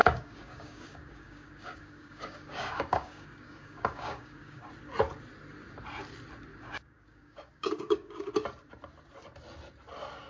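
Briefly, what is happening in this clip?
Glass jars packed with red cabbage being handled and capped: irregular sharp clinks and knocks of glass, and metal twist-off lids being screwed on, with rubbing and scraping in between.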